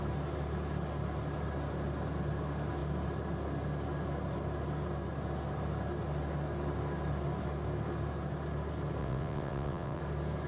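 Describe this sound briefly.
Perkins three-cylinder diesel of a 1998 Ransomes Frontline 728D front mower running steadily as the mower drives through tall grass with the deck cutting.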